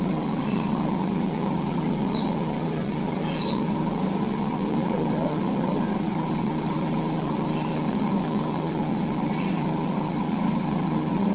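Electric fan running with a steady, even whirring hum. A few faint, short, high chirps sound in the first half.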